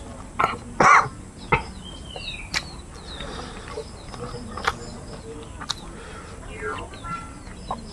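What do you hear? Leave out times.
Close-up eating sounds of a person eating rice and chicken innards by hand.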